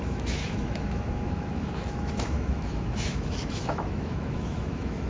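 A hardbound book being opened and its pages handled: a few faint paper rustles and soft taps over a steady low background rumble.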